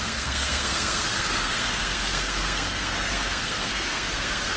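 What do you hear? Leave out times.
Heavy rain falling in a steady hiss, with road traffic in it.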